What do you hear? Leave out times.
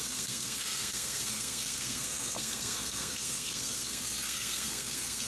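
Steady even hiss, with a few faint short clicks over it.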